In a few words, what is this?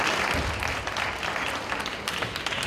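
audience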